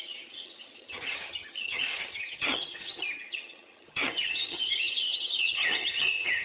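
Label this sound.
bird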